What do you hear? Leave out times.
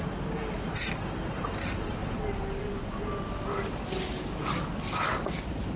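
Crickets chirping steadily and faintly in the background, with a few soft clicks.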